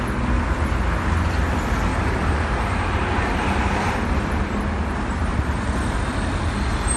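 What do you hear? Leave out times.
Steady road traffic noise: car engines running past, with a deep low rumble underneath.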